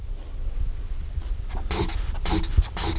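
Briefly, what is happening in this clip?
Black felt-tip marker drawn across paper in quick strokes.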